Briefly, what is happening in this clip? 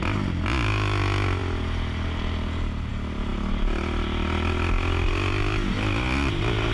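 Sport quad's engine running hard on a dirt track, its pitch climbing under throttle and falling back when the throttle is eased, over and over, with several short dips.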